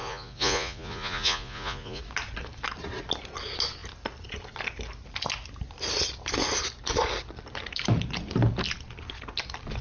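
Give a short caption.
Close-miked eating of spicy tteokbokki: biting and chewing rice cakes, heard as many short, sharp, irregular mouth clicks and crunches.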